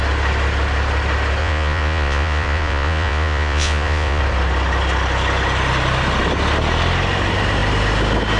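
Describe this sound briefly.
Caterpillar C15 diesel engine of a 2006 Peterbilt 379 running at low revs while the rig creeps along, its pitch stepping up and down several times as the throttle is eased on and off.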